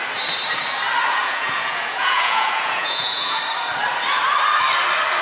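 Indoor volleyball rally: the ball is struck a few times, with players and spectators calling and shouting in a large echoing gym, the voices swelling about two seconds in and again near the end.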